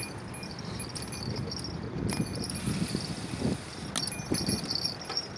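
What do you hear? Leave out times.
Bicycle rattling and jangling as it rolls over brick paving blocks.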